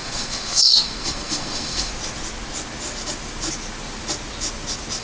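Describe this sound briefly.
Pencil sketching on paper: a run of quick, faint scratchy strokes, with three longer, louder strokes spread through.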